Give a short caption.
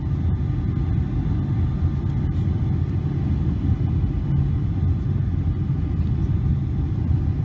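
Jet airliner cabin noise during the descent to landing: a steady low rumble of the engines and the airflow over the fuselage, with a few faint steady tones above it.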